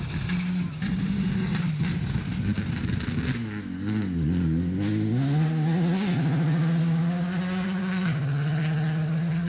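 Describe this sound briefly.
Skoda Fabia rally car's engine at full throttle on the stage, climbing in pitch and dropping sharply at each upshift, several times over.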